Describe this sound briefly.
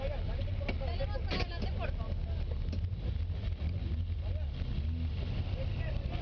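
The engine of a 1979 Volkswagen Golf GTI race car idling steadily, heard loudly from inside the car.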